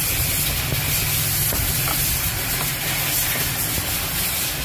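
A few light plastic clicks as a sun visor's mounting bracket is handled and set against the roof lining, over a steady hiss.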